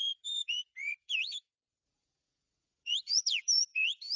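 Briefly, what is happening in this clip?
Oriental magpie-robin singing.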